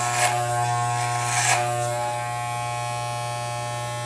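Corded Wahl electric hair clippers buzzing steadily as they are run over the back of the head, with two brief rasps about half a second and nearly two seconds in.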